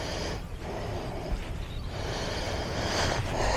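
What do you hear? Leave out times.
A person breathing audibly in several long breaths while walking a muddy footpath.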